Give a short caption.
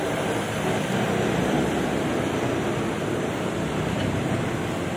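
Steady road traffic noise, engines running without a break.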